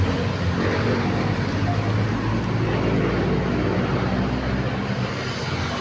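Road traffic: vehicle engines running with a steady hum and road noise.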